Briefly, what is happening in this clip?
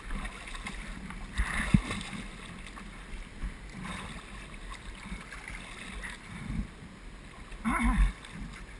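Old Town Appalachian canoe drifting, heard from the microphone lying inside its hull: faint water sounds along the hull with occasional knocks against it.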